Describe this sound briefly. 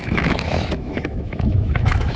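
Wind buffeting the microphone on a kayak at sea.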